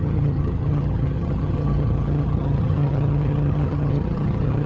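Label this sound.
vehicle engine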